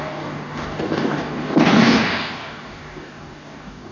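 A judoka thrown with a foot sweep lands on the tatami mat about two seconds in: one sharp slap-and-thud of a breakfall that echoes briefly in the hall.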